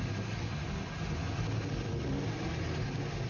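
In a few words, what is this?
car engine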